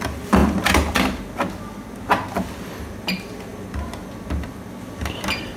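Push buttons on a Bosch Classixx 6 VarioPerfect washing machine's control panel clicking as the option buttons are pressed, a scattered run of sharp clicks, the loudest in the first second or so.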